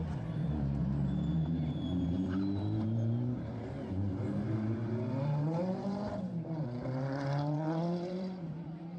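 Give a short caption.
Rally car engine revving hard through the gears, its pitch climbing and dropping back again and again with each shift and lift.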